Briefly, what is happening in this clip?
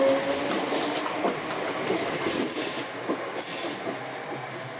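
ScotRail Class 320 electric multiple unit accelerating away.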